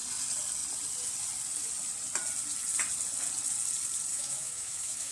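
Boiled chickpeas frying in hot tempered oil in a kadhai, a steady sizzling hiss as their water cooks off, with two light clicks about two and a half and three seconds in.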